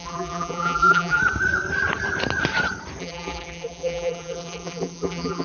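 Animal calls: one long wavering call lasting a couple of seconds, then a run of short repeated calls, about three a second. A single sharp click about two seconds in.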